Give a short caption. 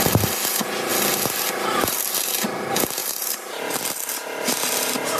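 Workshop machine running with a steady hum of several tones.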